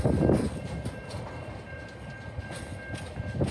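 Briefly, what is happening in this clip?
Container freight train's loaded flat wagons rolling past on steel rails.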